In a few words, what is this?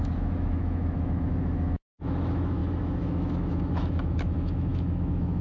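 boat engine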